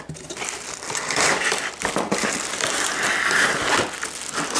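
Packaging in a cardboard box rustling and crinkling, with scattered light knocks, as steam mop parts are pulled out of the box.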